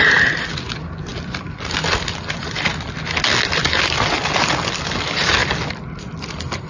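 Plastic zip-top bags crinkling and rustling as hands rummage through them and lift one out, with irregular sharp crackles, the loudest about three seconds in.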